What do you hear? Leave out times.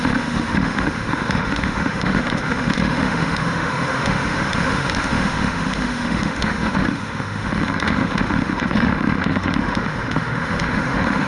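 Can-Am Spyder F3-S three-wheeler's Rotax three-cylinder engine running under way at road speed, its note rising and falling with the throttle, with wind rushing and crackling over the onboard camera's microphone.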